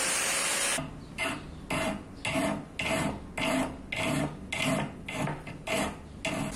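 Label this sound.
file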